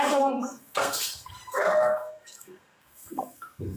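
People's voices in a small room, with a few short barks from a dog.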